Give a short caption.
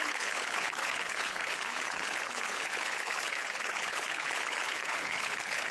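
Audience applauding steadily: a dense, even clapping that holds at one level throughout.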